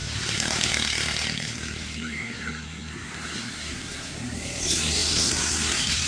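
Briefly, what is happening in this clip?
Racing lawnmower's small engine running steadily as the mower drives off along the track.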